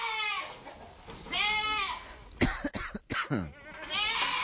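Goats bleating: three drawn-out calls, with a quick run of sharp knocks about halfway through.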